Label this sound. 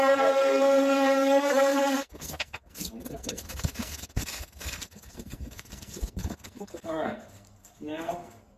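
multi-tool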